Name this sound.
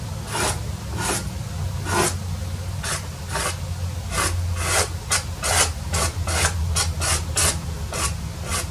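pastel stick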